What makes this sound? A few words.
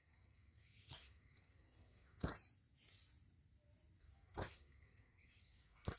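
white-eye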